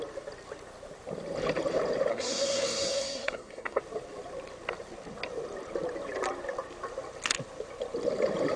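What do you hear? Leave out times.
Scuba diver breathing through a regulator underwater.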